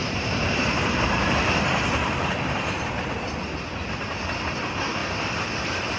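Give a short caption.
Freight train's tank cars rolling past: a loud, steady rumble and rattle of steel wheels on the rails, with a clickety-clack from the rail joints.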